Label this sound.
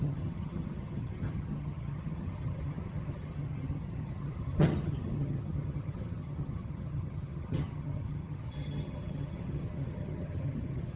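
street noise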